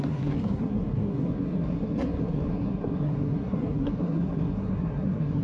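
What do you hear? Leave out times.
JCB backhoe loader's diesel engine running steadily, heard from inside the cab, while the backhoe digs. Scattered knocks and clanks come through over the engine.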